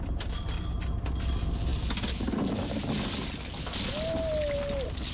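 A fishing boat's engine runs steadily while the net's catch of shells, crabs, starfish and fish is dumped onto the deck. The shells rattle and clatter as they pour down, starting about two seconds in. A short squeal comes near the end.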